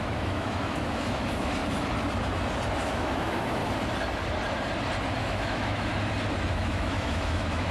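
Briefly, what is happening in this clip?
Double-stack container well cars of a long CSX freight train rolling by over a girder bridge: a loud, steady rumble and rattle of steel wheels on rail.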